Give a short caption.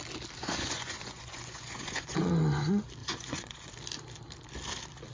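Packaging being handled and unwrapped by hand: crinkling and tearing with scattered small clicks.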